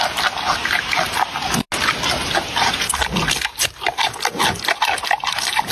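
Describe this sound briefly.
Giant panda chewing food close to the microphone, a steady rapid run of crunches and bites.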